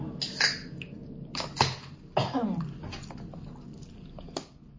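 Eating sounds: several sharp clicks and crackles of a plastic fork and a clear plastic takeout clamshell being handled, with chewing.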